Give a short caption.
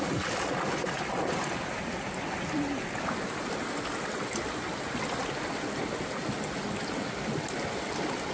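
Shallow stream running steadily over rocks.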